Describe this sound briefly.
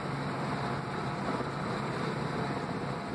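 Panzer 38(t) tank's engine running steadily as the tank drives along, heard loud and close from on board.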